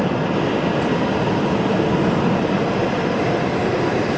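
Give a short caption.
Stadler KISS double-deck electric train at a platform: a steady rumble and hum.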